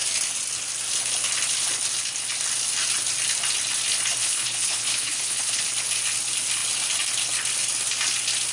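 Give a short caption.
Heavy rain falling steadily, with runoff pouring off the porch roof edge and splashing onto the concrete.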